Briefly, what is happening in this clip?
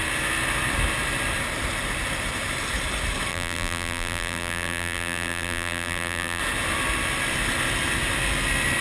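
MZ ETS 250 Trophy Sport's single-cylinder two-stroke engine running while the bike is ridden, over a dense low rumble of wind and road noise. Its pitch rises slowly several times.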